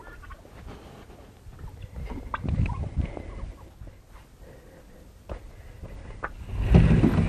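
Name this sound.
bird seed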